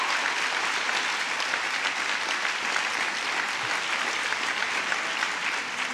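A large crowd of graduates applauding, many hands clapping in a dense, even patter that tapers off near the end.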